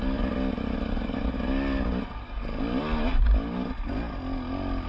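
Off-road motorcycle engine being ridden, its revs rising and falling again and again under the throttle, with one heavy thump about three and a half seconds in.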